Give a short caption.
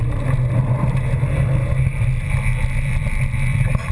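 Mountain bike riding fast down a rough dirt trail: a steady wind rumble on the microphone, with tyre noise on dirt and frequent short rattles and knocks from the bike over the bumps.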